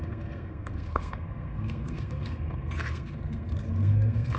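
Pages of a glossy album photobook being turned by hand: a few short paper rustles and flicks over a low steady hum.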